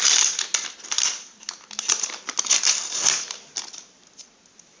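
Football stickers and their packet wrapper rustling and crinkling in the hands, in quick bursts, dying away about four seconds in.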